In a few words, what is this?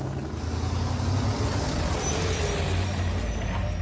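truck engine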